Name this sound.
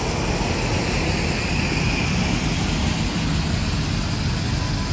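traffic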